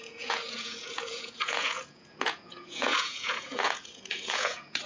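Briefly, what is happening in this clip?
Close-up chewing of raw, uncooked basmati rice.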